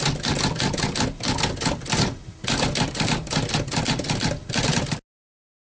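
Typewriter typing: a rapid run of mechanical key strikes with a brief pause about halfway through. It stops a little over four and a half seconds in.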